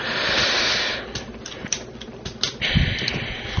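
Plastic parts of a Transformers Dark of the Moon Voyager Class Shockwave figure being handled: a brief scraping rustle in the first second, then a series of small, irregular plastic clicks as pieces are turned and pushed into their slots.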